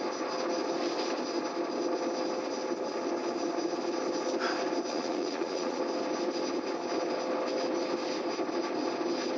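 IBM 7133-D40 SSA disk enclosure running with its drives spun up: a loud, steady whir of cooling fans and spinning hard disks, with a constant hum and a high whine.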